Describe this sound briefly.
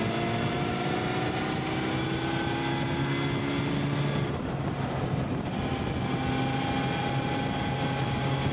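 Motorcycle engine running under way, heard from the rider's seat. Its note climbs slowly and falls back several times as the throttle is opened and eased, over a steady rush of wind.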